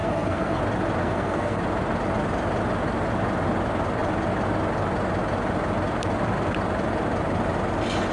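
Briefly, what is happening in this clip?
Truck engine running steadily to power the hydraulics of a truck-mounted aerial work platform as its boom moves.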